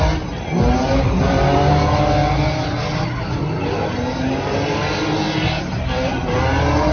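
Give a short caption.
Two drift cars sliding around the track together, their engines revving up and down again and again and their tires squealing.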